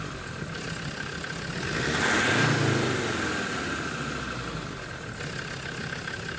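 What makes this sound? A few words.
diesel engine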